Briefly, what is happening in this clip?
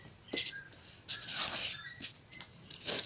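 Cardboard and paper being handled: scraping, rustling and light taps as the paper hands of a homemade cardboard clock are turned and its paper tabs lifted, in irregular short bursts.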